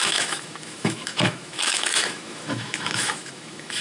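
Foil booster-pack wrapper crinkling as it is torn open, then a few short, separate rustles of trading cards being handled. Faint throughout.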